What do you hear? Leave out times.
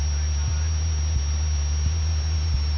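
Low, faint, steady drone of a single-engine Cessna's piston engine and propeller in cruise, heard through the cockpit intercom recording. A thin, steady high-pitched whine runs over it, with a few faint clicks.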